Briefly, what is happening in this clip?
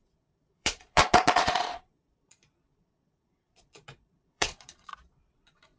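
Scissors snipping plastic kit parts off a sprue.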